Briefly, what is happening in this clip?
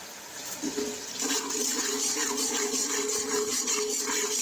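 Fried onions and crushed red chilli sizzling in hot oil in an aluminium pot while a slotted spoon stirs and scrapes them.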